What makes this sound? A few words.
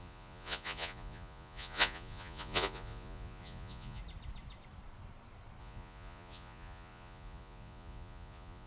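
scissors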